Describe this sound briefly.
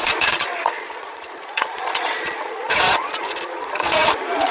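Cordless Bosch 18-volt driver run in a series of short bursts, driving screws into plywood.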